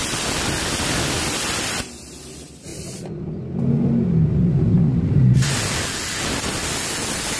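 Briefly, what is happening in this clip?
Izumi Cut 40 inverter air-plasma cutter cutting steel plate: a loud, steady hiss of the plasma arc and air jet.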